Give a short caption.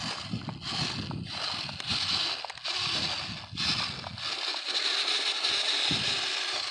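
Small electric RC rock crawler driving over loose gravel.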